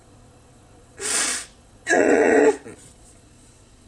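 A person's sharp breath in, then a single loud sneeze about two seconds in.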